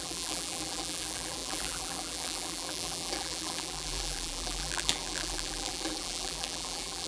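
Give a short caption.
Steam hissing and sizzling from the nozzles of a homemade tin-can aeolipile (Hero's steam engine) heated over a small flame.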